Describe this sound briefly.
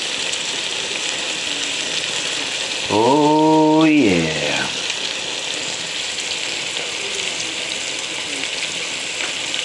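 Crab claws frying in a pan of hot fat: a steady sizzle with scattered small pops.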